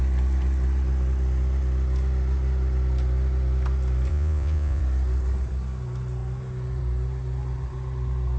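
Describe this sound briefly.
Honda CBR sport bike's engine idling steadily.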